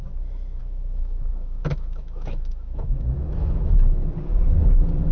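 2021 Subaru Crosstrek Sport's 2.5-litre naturally aspirated flat-four engine running at low revs, heard from inside the cabin, getting louder over the last two seconds.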